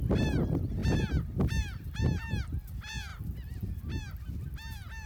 Soundscapes > Nature
Sea birds and wind
Recorded on iPhone16
birdsong, shore, nature, birds, field-recording, bird, beach